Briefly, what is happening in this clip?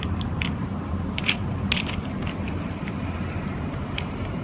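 Fingers squishing and mixing soft rice-like food in a thin black plastic tray: irregular small clicks, crackles and squelches.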